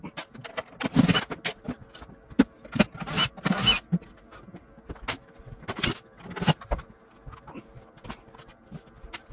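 Scattered knocks, bumps and scrapes of hands working at a wooden upper kitchen cabinet, in irregular bursts that thin out toward the end, over a faint steady hum.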